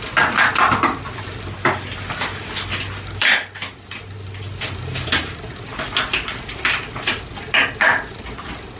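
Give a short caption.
Tight disposable gloves being pulled on and worked over the hands: a run of short rubbery snaps and rustles.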